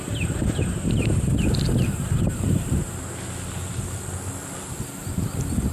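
Rustling and knocks from a small bluegill being handled and unhooked close to the microphone, loudest in one knock about halfway through. Behind it, a run of short, high, falling chirps, about three a second, fades out about halfway through.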